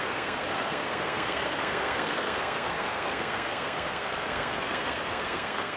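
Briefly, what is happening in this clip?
Heavy rain pouring in a windstorm onto and around a camping canopy: a steady, dense rushing hiss that does not let up.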